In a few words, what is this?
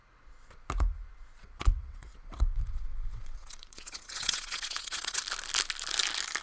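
foil wrapper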